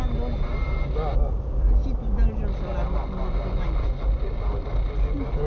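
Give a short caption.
Inside a car's cabin rolling slowly over a rutted dirt road: a steady low rumble from the tyres and suspension on the unpaved surface, with people talking indistinctly.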